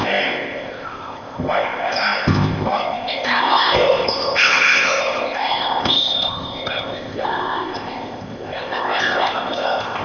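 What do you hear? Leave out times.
Basketball bouncing on a hardwood gym floor during live play, with indistinct shouting voices from players and spectators, all ringing in a large gym.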